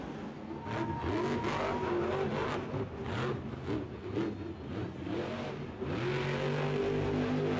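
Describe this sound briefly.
Monster truck's supercharged V8 revving hard during a freestyle run.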